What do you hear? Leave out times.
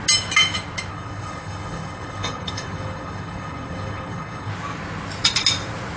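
Cutlery and ceramic plates clinking.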